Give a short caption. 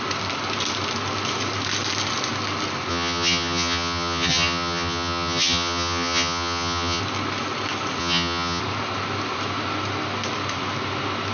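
Banana-leaf parcels of glutinous rice sizzling steadily on an oiled grill pan.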